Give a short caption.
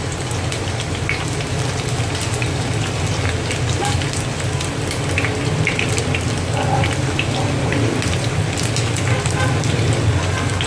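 Tofu cubes frying in shallow oil in a nonstick pan: steady sizzling with scattered pops and crackles, and a few sharper knocks as wooden spatulas turn the pieces. A steady low hum runs underneath.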